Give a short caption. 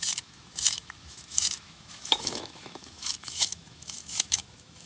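Knife cutting through scallion.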